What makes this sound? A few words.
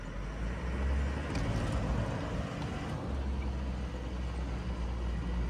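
truck engine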